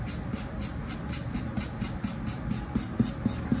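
Paintbrush bristles scrubbing back and forth on a foam board in quick, even scratchy strokes, about five a second, working a thin black paint wash into the surface.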